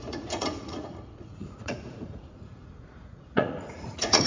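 Metal tools clicking and tapping as a wrench tightens a sway bar end link nut, its stud held from spinning with a 5 mm Allen key. A few separate clicks at first, then a quick run of louder clicks near the end.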